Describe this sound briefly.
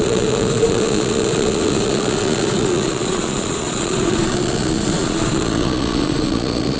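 The BD-5J micro-jet's small turbojet running in flight with air rushing past the canopy, heard from inside the cockpit: a steady rush with a thin high turbine whine.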